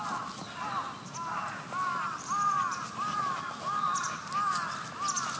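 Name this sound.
crow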